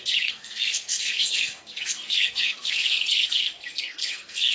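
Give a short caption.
A flock of budgerigars chattering and chirping continuously in quick, overlapping calls, with a few short lulls.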